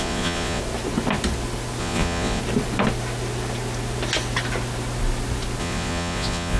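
A handful of separate sharp clicks and light knocks from gear being handled on a workbench, over a steady low electrical hum.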